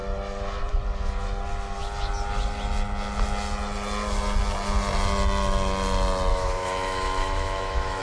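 Radio-controlled scale Van's RV-4 model airplane flying overhead, its motor and propeller giving a steady droning buzz that shifts slightly in pitch midway, with a low rumble underneath.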